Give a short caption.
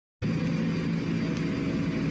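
Steady loud hum and rumble inside a subway car, with two brief faint higher tones.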